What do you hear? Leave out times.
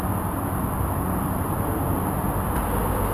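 Steady low rumble of a car engine idling, with a constant low hum.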